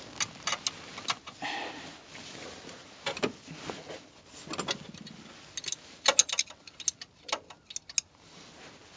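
Irregular small metallic clicks and taps from handling a brake master cylinder and threading its brake pipe union into place.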